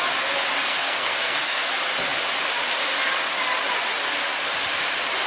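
Small waterfalls pouring over rock into pools: a steady rushing hiss of falling, splashing water.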